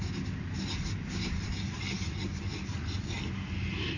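Pencil scratching on a paper worksheet as a child draws, in short, faint strokes.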